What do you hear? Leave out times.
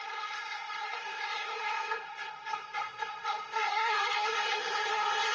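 An approaching CSX SD70MAC diesel locomotive's air horn sounding over and over, in short and long blasts that grow louder.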